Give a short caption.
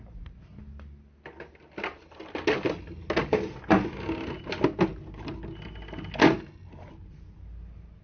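Plastic toy tow truck handled and rolled across a tiled floor: irregular clicks, knocks and clatters.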